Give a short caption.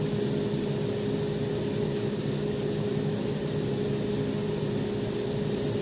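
Steady low hum of a spray-booth fan with the high hiss of compressed air from a gravity-feed spray gun spraying finish onto a guitar body.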